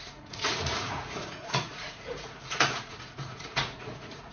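Cardboard air-fryer carton being opened by hand: packing tape peeled and cardboard flaps pulled open, rustling, with a sharp rip or snap about once a second.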